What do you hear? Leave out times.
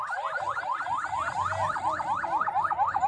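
Ambulance siren sounding a fast yelp.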